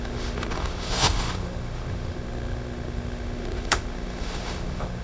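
Brief rustling of clothing and gear as a player moves inside a small plywood hut, loudest about a second in, with one sharp click just before the middle.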